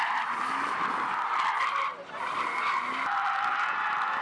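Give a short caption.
Drift cars sliding sideways in tandem, their tyres squealing loudly while the engines rev up and down on the throttle. The sound breaks off and changes abruptly several times as one clip cuts to the next.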